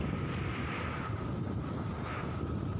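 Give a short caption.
Wind buffeting the microphone over sea waves surging and breaking on rocks, a steady noisy rumble.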